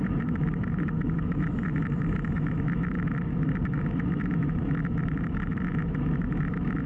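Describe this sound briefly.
Steady wind rush buffeting a bike-mounted action camera's microphone while cycling at speed, mixed with tyre and road noise.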